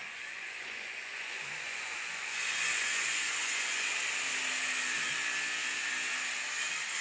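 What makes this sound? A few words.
power tool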